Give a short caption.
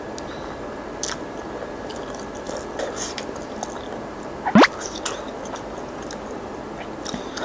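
Close-miked mukbang eating sounds: wet chewing of spicy grilled chicken and noodles, with soft crunches and smacks.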